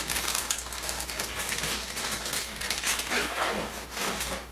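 Rustling and crinkling of handled packaging, a dense run of small crackles close to the microphone that dies down near the end.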